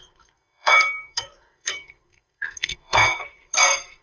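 Metal spoon clinking against a glass mixing bowl: five or six separate clinks, each with a short glassy ring, the loudest a little past halfway.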